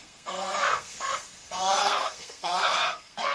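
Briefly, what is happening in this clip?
Chickens calling loudly.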